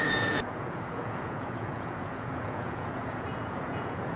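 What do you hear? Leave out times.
Boeing 767 twin jet engines on landing approach passing low overhead: a broad rushing noise with a steady high fan whine that grows louder and dips slightly in pitch as the plane passes.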